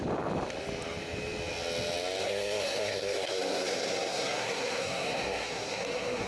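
An engine's steady, hum with a slightly wavering pitch, rising up just under half a second in and holding, over road and wind noise.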